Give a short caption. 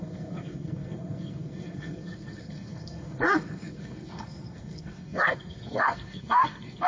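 A small dog barking in play.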